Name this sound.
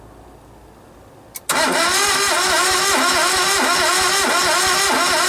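diesel engine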